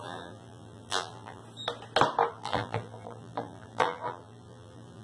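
A laptop power brick and its coiled cables set down and settled on a glass-topped bathroom scale: a string of sharp knocks and clatters between about a half and four seconds in, over a steady low hum.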